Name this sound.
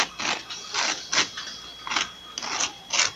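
utensil scraping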